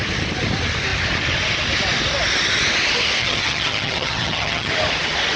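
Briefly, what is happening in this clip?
Wind buffeting the microphone in gusts, over a steady rush of wind and city traffic in a snowstorm.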